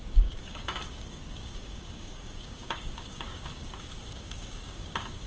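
Meat frying in a pan, sizzling steadily, with several short clinks of metal pans and utensils and a low thump near the start.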